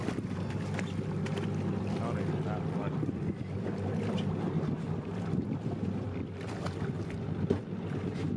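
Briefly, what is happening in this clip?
Evinrude outboard motor running steadily at idle, under wind and water noise.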